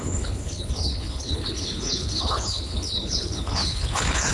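A songbird calling faintly in a rapid series of short, high, falling chirps, about four a second. Near the end come footsteps and rustling in the undergrowth.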